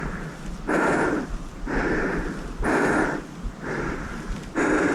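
A hiker's hard breathing while climbing a mountain trail under a heavy pack: rhythmic breaths about one a second, every second one a stronger exhale.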